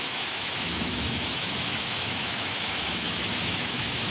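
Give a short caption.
Heavy rain pouring steadily on trees and roofs, a dense, even hiss.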